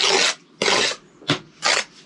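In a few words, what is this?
trowel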